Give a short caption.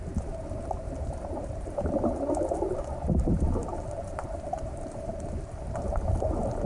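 Underwater sound at a snorkeller's camera: low sloshing rumbles of moving water with a few louder surges, and scattered faint clicks.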